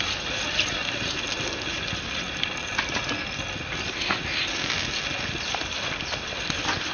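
Beef steaks sizzling on a wire grill rack over a wood-ember fire: a steady hiss dotted with many small crackles.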